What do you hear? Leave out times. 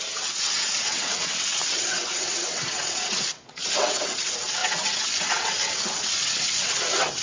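Garden hose spray gun jetting water onto a lawnmower's wheels and deck, a steady loud hiss and spatter of water washing off the grass.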